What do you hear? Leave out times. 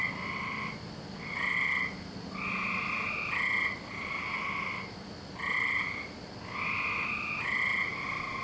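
A chorus of frogs calling.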